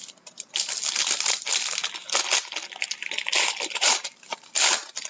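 Silver foil wrapper of a trading-card pack being torn open and crumpled by hand: a dense, crackling crinkle, loudest just before the end.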